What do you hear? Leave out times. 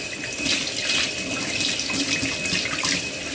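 Kitchen faucet running into a stainless steel sink while raw pork chops are rinsed under the stream. The splashing grows louder and uneven in stretches as the meat and hands move through the water.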